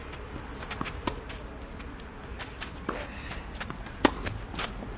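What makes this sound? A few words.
tennis ball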